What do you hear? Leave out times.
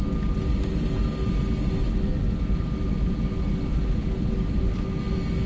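Commercial airliner's jet engines running during the takeoff roll.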